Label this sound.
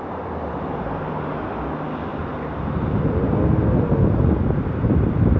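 wind noise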